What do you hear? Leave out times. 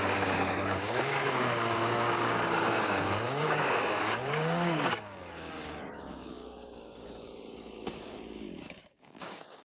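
Champion 241 two-stroke chainsaw under load, cutting through a stack of slab wood, its engine pitch sagging and rising as the chain bites.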